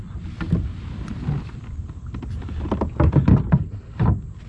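Scattered knocks and clatters in a fishing kayak, with a quick run of sharper knocks about three seconds in.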